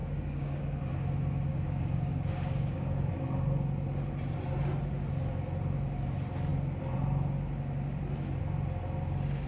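Diesel engines of a JCB backhoe loader and a Tata tipper lorry running with a steady low hum while the loader works, with a few brief rushes of noise from crushed stone being moved.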